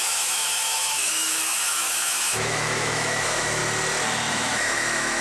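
A power tool running steadily as it cuts through a T-shaped support post. Its sound shifts to a lower, denser tone about two and a half seconds in.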